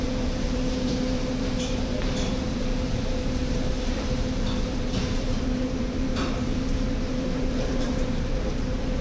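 Steady electric motor hum under an even hiss, with a few faint light clicks.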